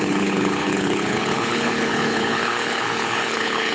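Chinese-made Promo two-stroke gasoline chainsaw engine running steadily off load, just started after sitting unused since the autumn. Its pitch rises slightly about a second in, then holds.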